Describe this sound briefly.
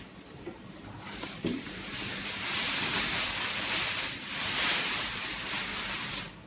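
Clear plastic wrapping film crinkling and rustling in repeated bursts as it is pulled off a boxed wall panel.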